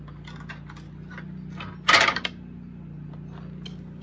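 Light metal clicks and scrapes of a screwdriver working the spring-loaded clip on a Cub 22 sickle bar mower's knife head, with one sharper, louder metal clack about two seconds in. A steady low hum runs underneath.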